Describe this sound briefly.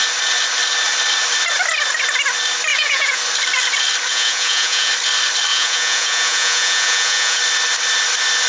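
Metal lathe turning at about 250 RPM while a 55/64-inch twist drill fed from the tailstock bores into a steel bushing blank: steady running and cutting noise from the drill.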